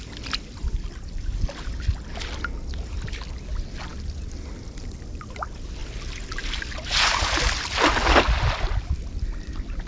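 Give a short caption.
Water splashing and trickling at the edge of the water.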